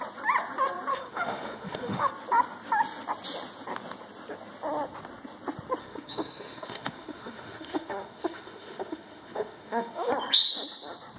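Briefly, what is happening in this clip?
A litter of young puppies nursing, making a steady stream of little squeaks, grunts and whimpers. Three brief, sharper high squeals stand out.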